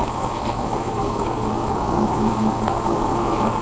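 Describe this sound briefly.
Loud, unbroken road and engine noise inside a moving car, with a steady hum and scattered crackling ticks over it.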